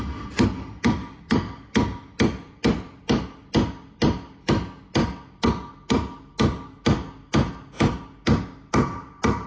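Hammer blows on a mandrel, driving an injector sleeve down into its bore in a Leyland 4/98 or 6/98 cylinder head. About twenty-two even strikes come a little over two a second, each with a short metallic ring.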